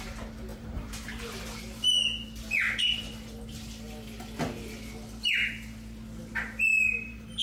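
Chopi blackbird (pássaro-preto) singing: a string of about five loud, separate whistled notes, some held briefly at one pitch and some sweeping sharply downward, with a steady low hum underneath.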